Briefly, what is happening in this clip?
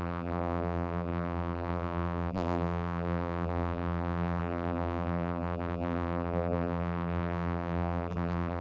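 Steady rumble of road traffic on the bridge overhead.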